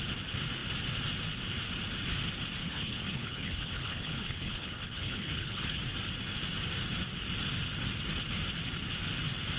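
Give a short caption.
Car driving at highway speed: a steady rush of wind and tyre noise, with a bright hiss over a low road rumble.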